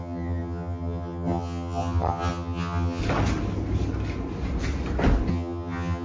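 Light clatter of a metal spoon and kitchenware, with a sharp click about two seconds in as the plastic lid of a mini cupcake maker is closed over the batter, then a few soft knocks.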